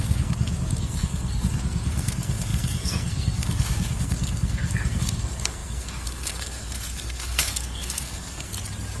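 Light rustling and small clicks of bonsai twigs and wire being handled, with one sharper click about seven and a half seconds in, over a low rumble that eases about five and a half seconds in.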